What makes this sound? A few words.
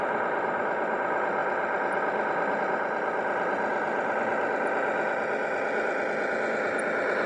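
RC truck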